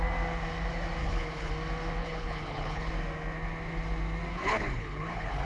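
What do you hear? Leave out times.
Snowmobile engine running at a steady pitch under throttle, with low wind rumble on the microphone.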